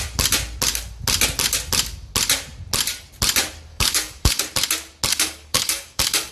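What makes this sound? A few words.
airsoft pistol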